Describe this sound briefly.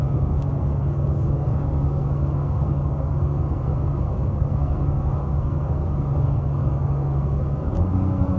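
In-cab sound of a 2014 Ford F-150's 3.5 EcoBoost twin-turbo V6 under load, pulling a roughly 7,000-pound travel trailer up a long climb: a steady engine drone over road noise.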